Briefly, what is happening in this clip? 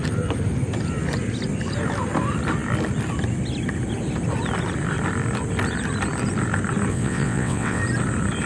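Wetland ambience: a steady high-pitched insect drone over faint animal calls, with a few small clicks.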